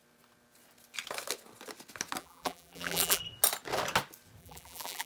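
Irregular rustling, crinkling and light clattering of kitchen items being handled off-camera, starting about half a second in.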